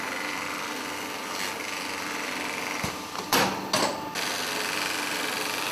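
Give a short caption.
Date tray-packaging machine running steadily with a hum and a light hiss as film is sealed over the trays.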